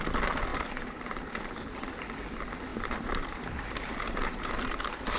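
Mountain bike riding noise: a steady rough rush with many scattered clicks and rattles. One quick sound falls steeply in pitch near the end.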